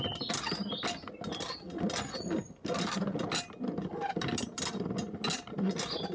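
Handmade miniature hand pump being worked by its handle: rapid, irregular clicking and creaking from the handle and plunger, with water trickling from the spout into a tank.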